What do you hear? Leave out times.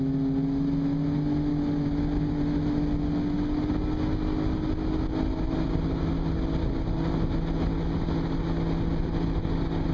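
Sea-Doo GTX 215 personal watercraft's supercharged Rotax three-cylinder engine running at cruising speed under a hiss of water.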